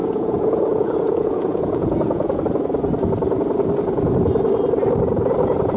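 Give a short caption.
Steady wavering hum of the guangan, the bamboo bow hummer strung across the top of a red Balinese bebean kite flying in the wind, with rough wind noise underneath.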